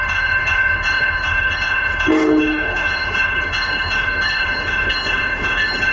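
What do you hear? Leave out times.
Canadian Pacific diesel locomotive air horns sounding long held chords.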